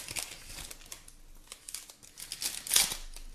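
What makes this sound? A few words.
card pack wrapper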